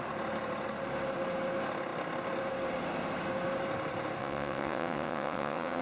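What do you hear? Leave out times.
Case IH tractor's diesel engine running steadily as the tractor reverses slowly up to a trailed sprayer's drawbar to hitch it, with a steady hum running through it.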